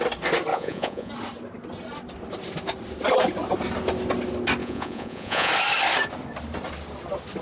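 Portable band saw cutting metal electrical conduit: the saw's motor hums steadily through the middle, with handling knocks, a sharp loud hit about three seconds in, and a loud rasping burst of under a second near five and a half seconds in as the blade goes through the tube.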